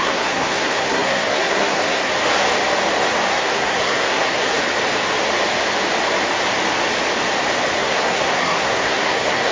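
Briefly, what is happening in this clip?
Steady, even rushing noise with a faint high whine held over it.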